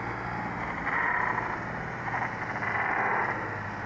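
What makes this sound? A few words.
motorcycle engine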